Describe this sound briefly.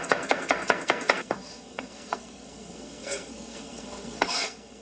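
Kitchen knife chopping vegetables on a plastic cutting board.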